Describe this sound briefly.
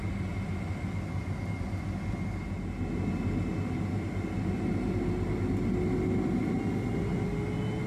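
Boeing 767-336ER's Rolls-Royce RB211 turbofans heard from inside the cabin, running steadily at low power with a faint high whine.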